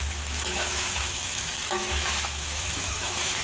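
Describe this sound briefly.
Garlic fried rice (sinangag) sizzling in a wok as it is stir-fried, with a steady hiss and repeated scrapes and knocks of a wooden spatula and metal spoon against the pan.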